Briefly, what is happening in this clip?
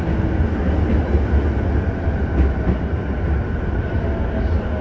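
Running noise inside a Sotetsu 11000 series electric train car: a heavy rumble of wheels on rail.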